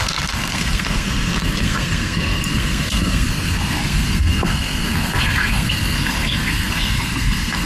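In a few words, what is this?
rustling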